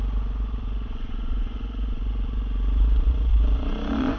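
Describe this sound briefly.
A 2017 Husqvarna enduro motorcycle engine heard from the rider's helmet camera.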